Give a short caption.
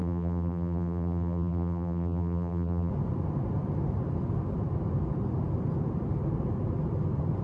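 Steady low drone of a Boeing 737-700 in flight, heard inside the cabin: airflow and the CFM56 turbofan engines blending into an even, unchanging rumble.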